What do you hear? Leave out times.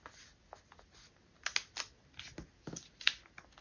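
Clear plastic card sleeves crinkling as photocards are slipped into them, with many small sharp clicks and taps of the cards.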